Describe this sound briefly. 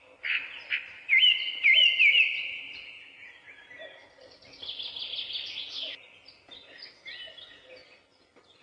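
Songbirds singing.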